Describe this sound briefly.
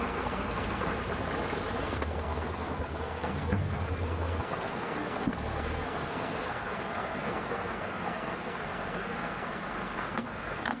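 Hot oil sizzling and bubbling steadily in a large cauldron as whole battered chickens deep-fry.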